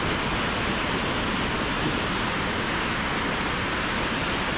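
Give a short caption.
Heavy tropical rain pouring down in a steady, dense hiss.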